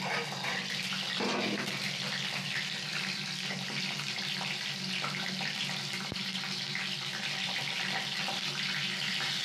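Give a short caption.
Green bell peppers frying in hot oil in a steel kadai: a steady sizzle that swells and fades, with a few sharp metal knocks from the pan and the slotted spoon.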